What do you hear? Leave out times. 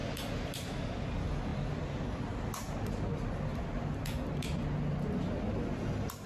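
Needle-free jet injector delivering local anaesthetic into the scalp: about eight sharp clicks at irregular intervals over a steady hiss.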